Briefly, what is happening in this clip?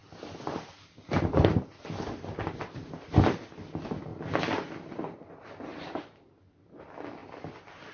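Inflated vinyl paddling pool being handled and moved about: irregular plastic rubbing.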